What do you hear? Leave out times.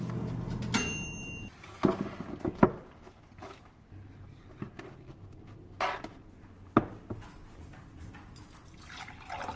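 Kitchen handling sounds.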